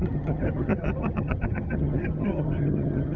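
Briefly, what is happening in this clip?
Army jeep's four-cylinder engine running with a steady low rumble while driving, open to the air, with people laughing and talking loudly over it.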